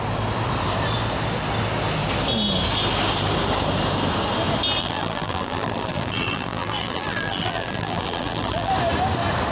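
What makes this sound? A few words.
traffic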